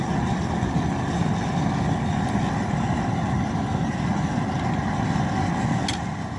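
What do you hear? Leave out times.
Propane boil burner running under a large pot of boiling water.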